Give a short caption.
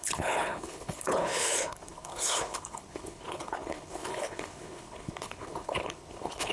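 Close-miked chewing of a mouthful of chicken keema noodles and momo: wet smacks, crunches and clicks of the mouth at an uneven pace, with a few louder bursts.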